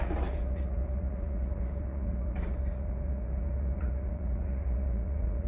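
Steady room hum with one constant tone. Over it, a light knock just after the start and a run of short clicks and rattles over the next three seconds, small plastic toys being handled.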